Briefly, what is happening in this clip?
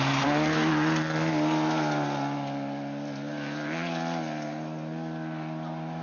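Rally cars, Volvo saloons among them, running flat out one after another on a gravel special stage. Each engine revs up and drops through gear changes as the car approaches and passes, with gravel spraying from the tyres.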